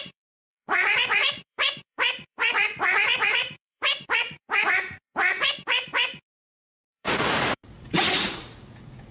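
A white domestic duck quacking in a quick series of short calls, with abrupt silent gaps between them. The calls stop about six and a half seconds in, and a brief rushing noise follows near the end.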